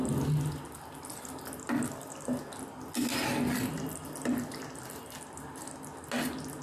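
Red silicone spatula stirring and ladling thin curry gravy over fish in a nonstick pan: liquid sloshing and splashing, with a few short knocks of the spatula against the pan and a longer slosh about two and a half seconds in.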